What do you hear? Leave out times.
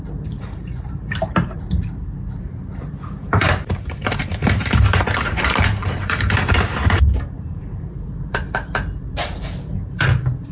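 Wire whisk beating cocoa powder and milk in a small stainless steel saucepan.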